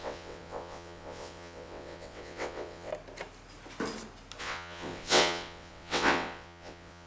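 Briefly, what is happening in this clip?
Scattered light clicks, knocks and scrapes of hands handling a model airplane's fuselage, working a small fastener and lifting off the hatch over the battery compartment.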